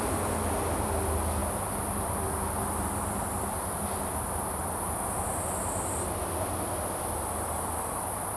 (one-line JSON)
{"title": "中山高速公路, Hukou Township - Insects and traffic sound", "date": "2017-08-12 17:13:00", "description": "Insects, Traffic sound, Next to the highway, Zoom H2n MS+XY", "latitude": "24.88", "longitude": "121.06", "altitude": "127", "timezone": "Asia/Taipei"}